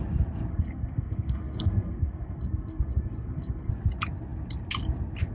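Close-up chewing of a battered, fried cheese curd, with scattered small mouth clicks. Under it runs the low, steady hum of a car's air conditioning.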